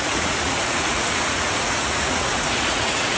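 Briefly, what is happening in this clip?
Small mountain creek splashing down over rocks in a little cascade.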